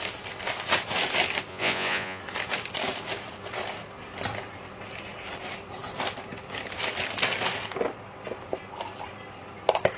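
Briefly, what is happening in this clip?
Water at a rolling boil in a stainless steel pot.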